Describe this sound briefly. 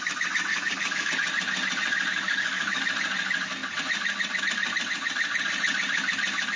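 Drill driving a 2-1/8-inch hole saw through steel.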